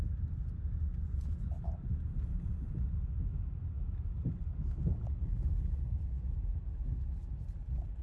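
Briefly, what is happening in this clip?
Steady low rumble of a car driving slowly over the wooden planks of a pier, heard from inside the cabin.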